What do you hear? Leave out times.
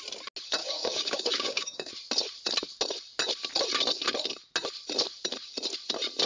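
Metal spatula scraping quickly around a dry wok, stirring and tossing raw rice grains as they are dry-roasted for roasted rice powder.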